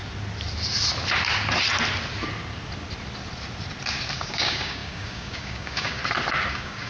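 Sheets of printer paper rustling and crackling as they are held up and shifted, in several short bursts: a cluster about one and a half seconds in, then briefer ones later. A low steady hum runs underneath.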